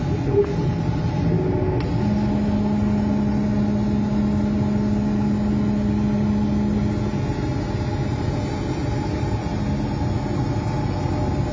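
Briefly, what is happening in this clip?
Laser cutting machine running while it cuts an MDF sheet: a steady mechanical hum and rush of air from the machine.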